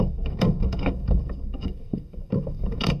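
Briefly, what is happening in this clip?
Stanley hand pop rivet gun squeezed repeatedly to set a pop rivet through galvanized sheet metal: a string of sharp metallic clicks and clacks at irregular spacing.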